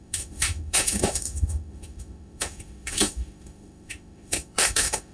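A Kipper fortune-telling card deck being shuffled and handled: short, irregular soft swishes and flicks of the cards, about a dozen in all.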